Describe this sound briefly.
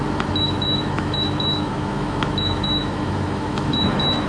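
LG split air conditioner beeping as remote-control commands are keyed in: six pairs of short high beeps, most just after a faint button click. A steady low hum runs underneath.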